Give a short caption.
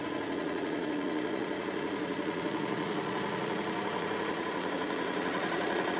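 A 100-ton hydraulic press running steadily as its ram crushes a compacted block of aluminium foil: a mechanical buzz that grows a little louder.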